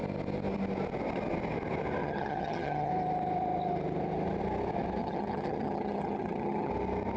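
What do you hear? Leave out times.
Go-kart engine heard from on board during a lap, its pitch rising along the straights and falling away into the corners, over and over.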